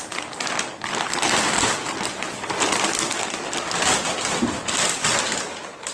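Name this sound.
plastic wrap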